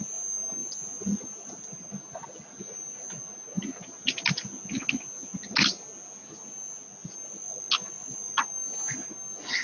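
Scattered small clicks and taps, a few close together about four and a half seconds in and the sharpest near six seconds, over a steady high-pitched whine.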